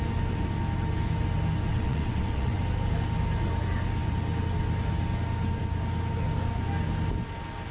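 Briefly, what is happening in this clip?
Passenger ferry under way.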